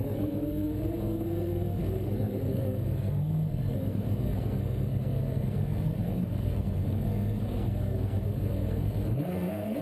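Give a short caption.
Porsche Carrera Cup race car's flat-six engine heard from inside the stripped cockpit, running loudly and steadily at low revs.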